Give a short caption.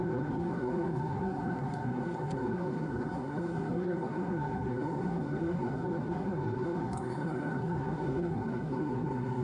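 Steady cabin noise inside a Boeing 757-200 on the ground: the jet engines running at low power for taxi, a constant rumble with several steady whining tones over it.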